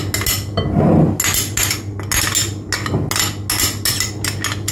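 Metal spoon tapping and scraping against a small ceramic dish as grated garlic is knocked off into a glass bowl: a quick, irregular series of sharp clinks.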